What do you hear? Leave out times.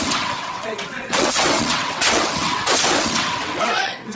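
Gunshots on a covered shooting range.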